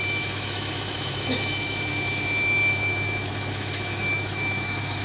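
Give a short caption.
Hot-air seam sealing machine running: a steady blower rush with a constant high-pitched whine over a low hum.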